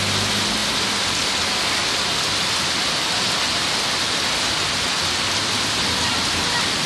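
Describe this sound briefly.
Heavy rain pouring onto a wet street, a steady hiss.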